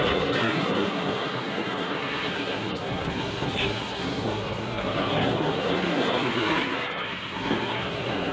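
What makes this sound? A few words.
ocean waves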